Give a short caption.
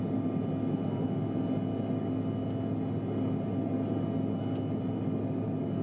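Steady cabin noise of a CRJ-900 regional jet climbing, heard from inside the cabin: the two rear-mounted GE CF34 turbofans and the airflow give a constant hum and rush.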